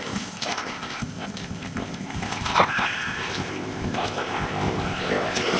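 Small waves washing on a pebble shore, swelling and ebbing, with a few light clicks and knocks from a squid being handled and cut on a cutting board with a knife.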